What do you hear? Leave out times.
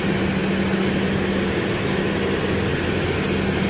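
Steady engine hum with street traffic noise around it.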